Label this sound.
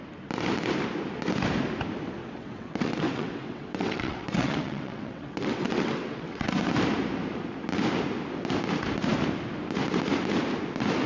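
fireworks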